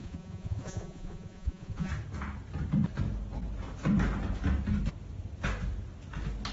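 Irregular soft thumps and scuffles from about one and a half seconds in: a cat and a least weasel scrambling on a hard floor and knocking against a cardboard box as they play.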